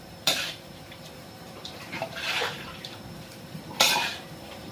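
Dishes and metal pots clattering as they are handled and washed, with sharp clanks about half a second in and again past the middle, and a few smaller knocks near the end.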